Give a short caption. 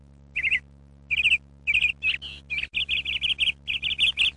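Birds chirping in quick runs of short, high notes, with brief gaps between runs.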